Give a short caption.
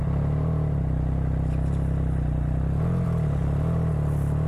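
Triumph Street Triple 765 RS's three-cylinder engine idling in neutral just after start-up, the idle easing down from about 2,200 to about 1,300 rpm.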